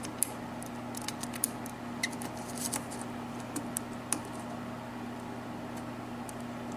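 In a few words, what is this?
lock pick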